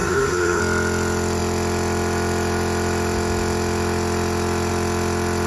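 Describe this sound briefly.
Small air compressor running with a steady hum.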